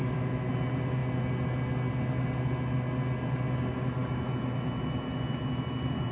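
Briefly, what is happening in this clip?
Rolls-Royce AE 3007 turbofans of an Embraer ERJ-145XR heard from inside the passenger cabin.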